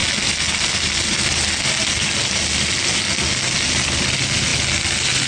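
Langoustines and scarlet prawns frying in hot olive oil in a paella pan: a steady sizzling hiss.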